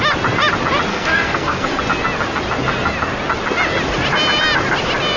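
Many seabirds calling over one another at a breeding colony, a dense chorus of short harsh calls, with a quick run of repeated notes about four seconds in.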